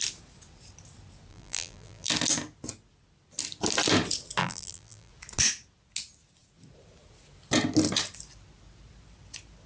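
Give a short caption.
Handling noises while working a small knitted piece.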